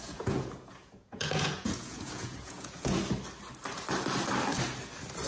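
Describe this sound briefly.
Cardboard shipping box being opened and dug through by hand.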